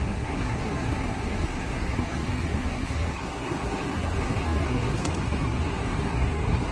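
Steady low rumble and rushing noise inside a car cabin, with a few faint crackles.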